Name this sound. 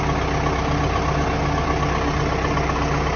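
diesel engine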